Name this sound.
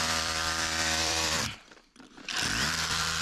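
power tool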